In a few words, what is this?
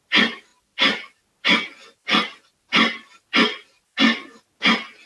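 breathing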